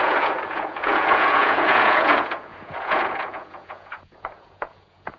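A loud rush of noise lasting about three seconds, then a run of scattered sharp knocks. Near the end a cat meows once with a falling cry.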